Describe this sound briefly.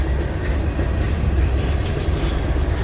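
A CSX freight train of empty stone hoppers and gondolas rolling past: a steady low rumble of wheels on rail.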